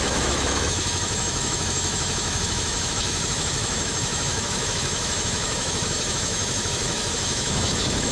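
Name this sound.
helicopter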